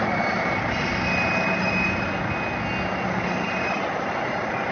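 John Deere 6120E tractor's diesel engine running steadily while the H310 front loader's hydraulics lift and curl the bucket.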